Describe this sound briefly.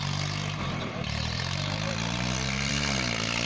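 Swaraj 855 tractor's three-cylinder diesel engine revving hard while the tractor is held up on its rear wheels.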